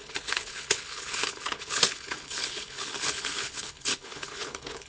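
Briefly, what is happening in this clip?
Paper wrapping crinkling and rustling as it is handled and unwrapped, with many sharp crackles throughout.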